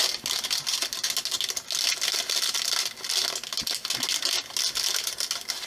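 Small plastic building bricks clicking and rattling as they are picked up and pressed together, with a clear plastic parts bag crinkling. The clicks come irregularly, several a second.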